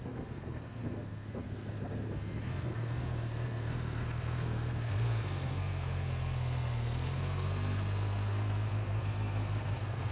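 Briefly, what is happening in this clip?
Engine of a vehicle driving along a dirt track, running steadily with a low drone.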